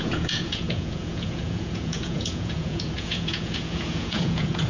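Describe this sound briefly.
Scattered small metallic clicks and clinks as a braided stainless-steel washing machine hose and its threaded coupling are handled and screwed onto the machine's water inlet.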